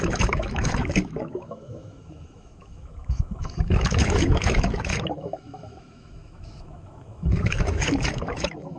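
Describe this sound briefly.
Scuba diver breathing through a regulator underwater.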